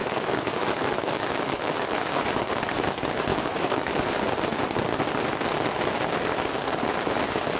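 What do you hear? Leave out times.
Heavy rain pelting a sailboat, a dense, steady crackle of drops hitting the boat.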